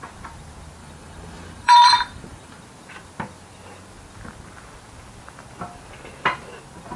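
Metal parts clinking during handrail installation: one sharp, ringing clink about two seconds in, then a few light clicks and taps.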